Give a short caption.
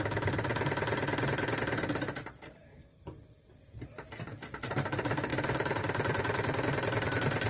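Domestic sewing machine running fast, stitching through layered cloth in a rapid even rattle.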